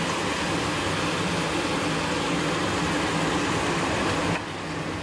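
A steady, loud rushing noise with a low hum from a stovetop where stingray pieces are cooking in a pan, easing slightly near the end.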